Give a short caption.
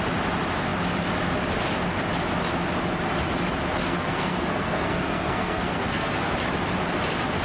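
A Flxible Metro bus's Detroit Diesel 6V92 two-stroke V6 running steadily while the bus is under way, heard from inside the cabin, with road noise and occasional light rattles and clicks.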